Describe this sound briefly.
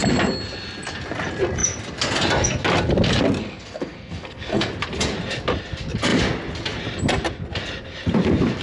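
A bicycle being shifted and wedged onto a loaded wire-mesh trailer: irregular metal clunks, knocks and scrapes as the frame and wheels bump against the mesh and a metal box.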